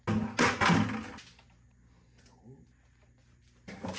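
Spanner wrench breaking the threaded plastic sediment filter housing loose from its cap: a run of clunks and creaks about a third of a second in, lasting about a second, and another short one at the very end.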